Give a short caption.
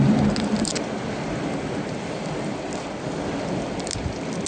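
Metal tongs clicking and scraping against gooseneck barnacles and rock.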